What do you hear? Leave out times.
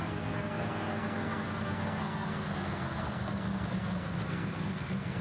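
Airboat's Chevrolet engine and caged propeller running.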